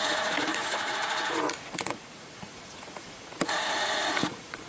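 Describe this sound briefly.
A small motor buzzing in two bursts.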